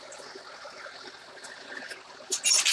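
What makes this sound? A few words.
metal handling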